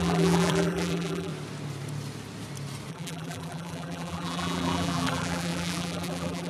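Engine of a passing motor vehicle: a low, steady hum that swells in the first second and fades, then swells again around five seconds in.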